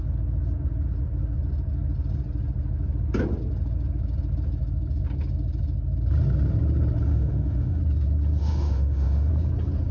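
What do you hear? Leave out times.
1968 Dodge D300 tow truck's engine running steadily.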